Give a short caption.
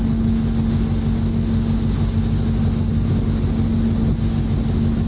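Workboat's engines running steadily: a constant deep hum with a strong steady tone and no change in speed.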